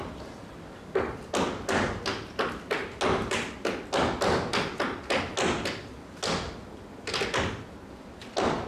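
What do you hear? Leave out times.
A cappella tap dance: a dancer's shoes striking the stage floor in quick rhythmic runs of taps and heavier stomps, broken by short pauses.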